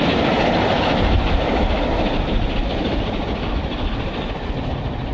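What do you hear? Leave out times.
LNER A3 Pacific steam locomotive 60103 Flying Scotsman running at speed with a train of coaches.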